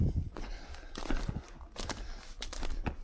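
Footsteps on a forest floor, irregular crunching and crackling of twigs and needle litter underfoot, with scattered sharp snaps.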